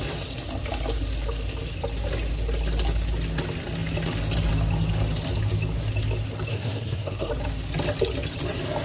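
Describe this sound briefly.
Kitchen tap running steadily into a stainless steel sink while leafy greens are rinsed by hand under the stream, with splashing and small knocks of the handled vegetables against the steel bowl.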